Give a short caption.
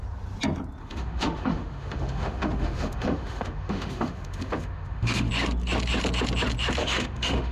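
Metal clicks, knocks and scraping as a stuck key switch is worked and pried out of the loader's dash panel.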